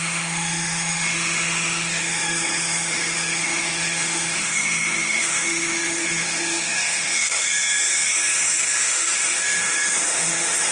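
Homemade CPC-RC55 CNC wood-carving router running: a steady spindle whine with the stepper motors driving the axes, and a single sharp click about seven and a half seconds in.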